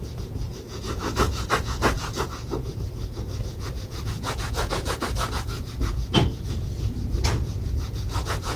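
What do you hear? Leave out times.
Shoes being buffed at a shoe shine.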